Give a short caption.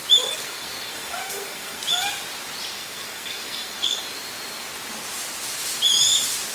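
Forest ambience.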